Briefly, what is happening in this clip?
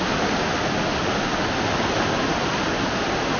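Fast-flowing glacial river.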